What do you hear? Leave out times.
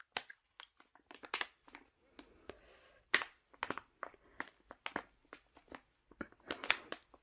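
Close-miked crinkling and crackling of something being handled, in irregular quick clicks and rustles.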